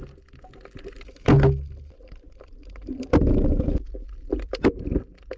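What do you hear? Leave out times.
Muffled underwater sound picked up by a camera in its housing while diving on a reef: a low rumble of water broken by a series of sharp knocks and clicks.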